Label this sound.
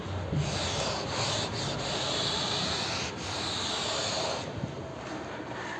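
blackboard erasing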